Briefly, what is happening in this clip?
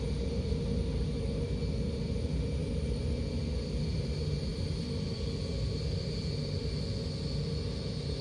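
Lockheed L-1011 TriStar being towed by a tug: a steady high turbine whine over a low engine rumble.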